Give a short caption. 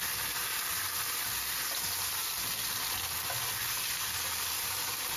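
Tortillas dipped in mole sizzling as they fry in hot oil in a pan.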